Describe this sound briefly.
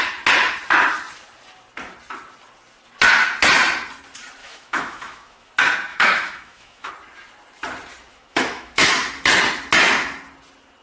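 Claw hammer tapping the corner joints of a wooden canvas stretcher-strip frame: runs of sharp, light knocks with pauses between, driving the joints together until they sit flush and square.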